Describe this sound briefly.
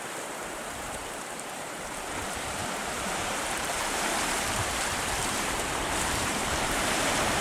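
Surf breaking and washing up a sandy beach.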